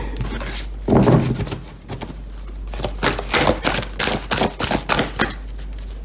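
Deck of oracle cards being shuffled and handled by hand: a run of light, irregular clicks and taps of card against card, thickest in the middle.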